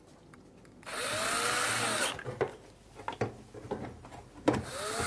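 Power screwdriver driving screws back into a dishwasher door panel, running twice for a second or more each time, its motor whine rising as it spins up. Small clicks and handling knocks come between the two runs.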